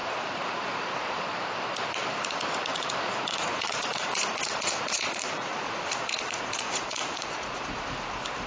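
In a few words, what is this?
sandpaper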